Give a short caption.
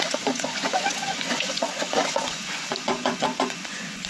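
Frying in a pan for the dal's tempering: a steady sizzle with many small crackles and pops scattered throughout.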